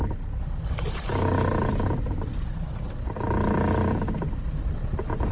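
90 hp Evinrude outboard motor running at low speed, a steady hum that swells twice.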